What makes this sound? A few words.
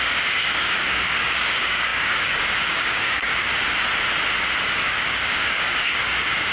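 insects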